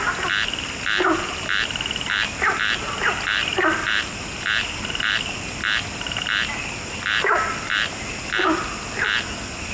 Nantou County, Taiwan - In the pool
Ecological pool, In the pool, Frogs chirping, Bird sounds
Zoom H2n MS+XY